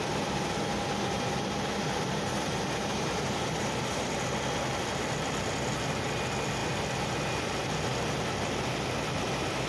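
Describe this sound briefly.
Steady low rumble of idling diesel engines from heavy trucks and emergency vehicles, with no change in pitch or speed.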